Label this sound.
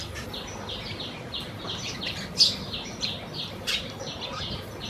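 sparrow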